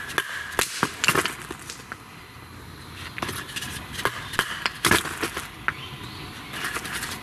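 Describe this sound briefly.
A wooden baton knocking on the spine of a fixed-blade knife to split a piece of firewood into kindling on a log stump. Sharp wooden knocks come at irregular intervals, some single and some in quick groups, with the cracks of the wood splitting.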